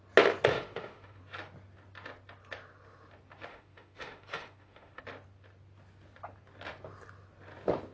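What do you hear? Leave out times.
Plastic baby walker clattering.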